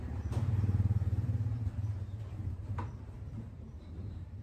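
Kawasaki ACK 302 pressure washer's motor and pump running with a low, steady hum that swells about a second in, with no spray, and two sharp clicks, one near the start and one about three seconds in.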